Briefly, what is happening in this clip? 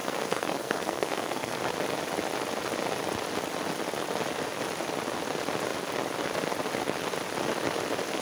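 Heavy rain pouring steadily onto a waterlogged path, grass and a flooded field: a dense, even hiss of drops splashing.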